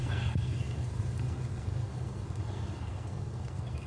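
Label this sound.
rain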